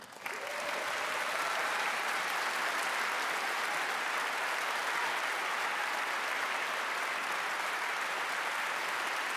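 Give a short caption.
Concert audience applauding.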